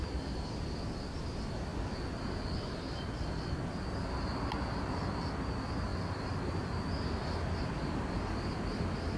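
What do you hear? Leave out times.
Insects trilling steadily at a high pitch.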